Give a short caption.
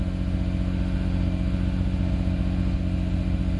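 Nissan Skyline R33 GT-R's RB26DETT twin-turbo straight-six idling at the exhaust tip. It is running evenly with no stumbling after sitting unused for a long time.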